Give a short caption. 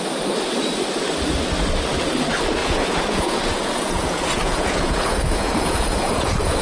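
Flowing river water: a steady rushing hiss of a stream.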